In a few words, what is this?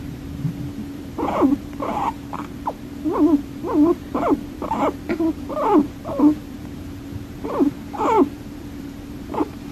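guinea pig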